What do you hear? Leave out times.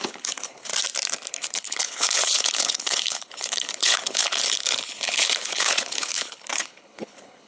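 Foil wrapper of a trading-card pack crinkling and tearing as it is ripped open by hand.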